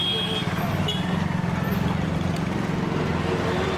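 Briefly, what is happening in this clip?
Street traffic with vehicle horns tooting several times, and people talking.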